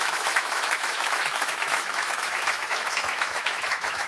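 Audience applauding in a lecture hall: many hands clapping in a steady patter that thins out near the end.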